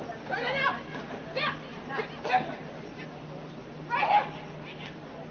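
Short, indistinct shouts from people on a rugby field during open play, four brief calls spaced about a second apart, over a faint steady low hum.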